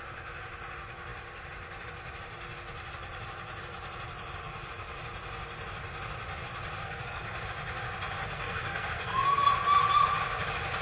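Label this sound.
steam train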